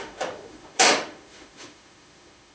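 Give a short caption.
Metal clanks and rattles as parts are handled and fitted on a Hitachi CB75F bandsaw, with a few short ringing knocks.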